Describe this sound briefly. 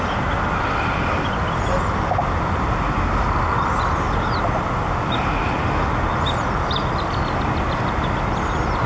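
Steady low background rumble, with faint, thin, high chirps of small birds scattered through it.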